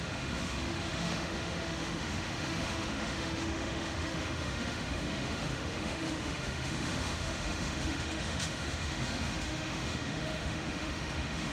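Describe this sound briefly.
BNSF freight train of autorack cars rolling past: a steady noise of steel wheels on the rails that holds evenly throughout.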